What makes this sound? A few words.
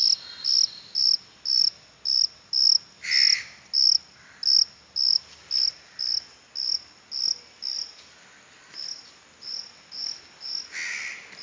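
insect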